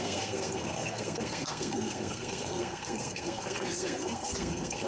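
Liquid trickling in thin streams from an automated bottling machine's nozzles into glass bottles, a steady watery hiss as the bottles fill. Two light clicks come about one and a half seconds in.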